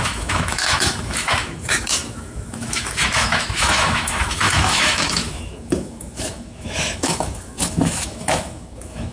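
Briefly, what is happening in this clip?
Hands kneading and squeezing slime: irregular wet clicks, crackles and pops from the squished slime.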